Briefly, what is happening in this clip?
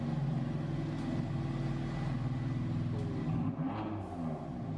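BMW M4's twin-turbo straight-six running as the car pulls out and drives off.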